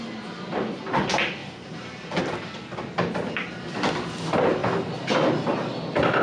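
Irregular knocks and clacks, about ten of them, spread unevenly over several seconds against busy room noise.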